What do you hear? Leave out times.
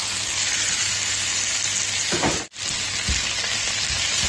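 Sliced vegetables sizzling as they are stir-fried in a nonstick wok, with a spatula knocking and scraping as it tosses them.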